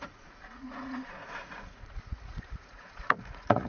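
A large catfish and a gill net being handled on the floor of a small boat: a low rumble throughout, with two sharp knocks about half a second apart near the end.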